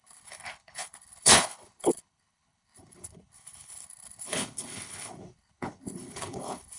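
Bubble wrap being handled: a few small clicks, then a single sharp pop about one and a half seconds in, followed by crackling and rustling of the plastic sheet as it is squeezed.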